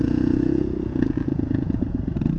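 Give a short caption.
Off-road ATV engine running under load through mud, its pitch rising and falling.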